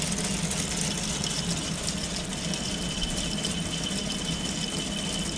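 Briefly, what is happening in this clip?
Small solar-powered electric motor driving a K'nex V8 engine model, its plastic gears, camshafts and pistons turning with a steady whirr.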